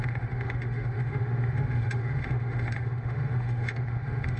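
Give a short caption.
Polaris RZR side-by-side's engine running at a steady cruise, heard from inside the open cab, with road noise from the gravel under the tyres.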